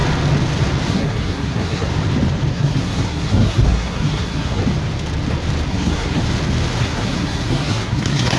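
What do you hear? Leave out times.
Heavy rain falling on a moving car's roof and windscreen, heard from inside the cabin, as a steady hiss over a constant low rumble of the car running on the wet road.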